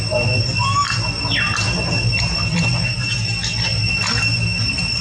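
Outdoor ambience: a steady high-pitched insect drone, with short sharp chirps scattered through it and one brief falling squeak about one and a half seconds in.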